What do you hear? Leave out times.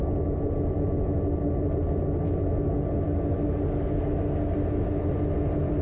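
Lawn care truck's machinery running with a loud, steady drone.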